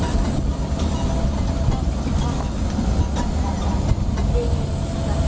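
A vehicle running on the road, a steady low rumble of engine and road noise with a few faint clicks and rattles.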